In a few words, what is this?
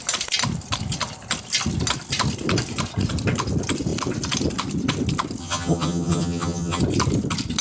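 horse hooves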